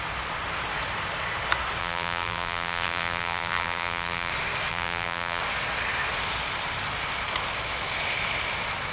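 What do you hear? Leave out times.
Fire from a burning derailed chemical freight train, heard from a distance: a steady noise with scattered sharp cracks.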